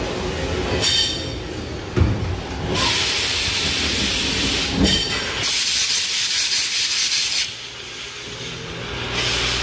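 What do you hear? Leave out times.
CNC lathe with an automatic part loader running its cycle.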